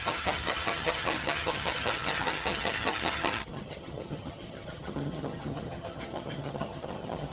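Narrow-gauge steam train: for the first few seconds, a quick, regular beat over hiss, about five beats a second, from the running steam locomotive. Then, from about four seconds in, the lower rumble and clatter of a carriage rolling over the track.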